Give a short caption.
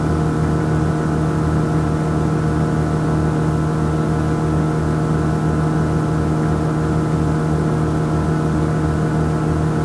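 Steady low electrical-sounding hum with a fast, even throbbing underneath, at low level and unchanging throughout.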